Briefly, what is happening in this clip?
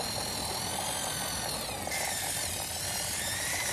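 The small drive motor of a homemade tracked model bulldozer whines with a wavering pitch, and its chain drive and tracks run as it pushes sand. The sound changes abruptly several times.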